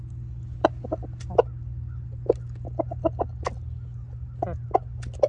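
Jersey Giant chickens clucking, about a dozen short clucks scattered over a few seconds as they eat larvae from a hand. The rooster is making food calls, tidbitting to bring the hens over to the food.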